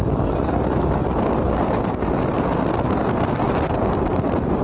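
Loud, steady wind rush buffeting the microphone of a moving motorcycle, covering any engine sound.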